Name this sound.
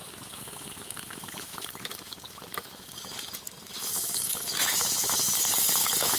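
bong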